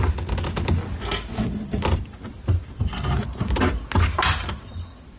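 Hand-handling noise inside a bathroom vanity cabinet as the under-sink shut-off valves are turned off: irregular soft rubbing and small knocks, with one sharper click about four seconds in.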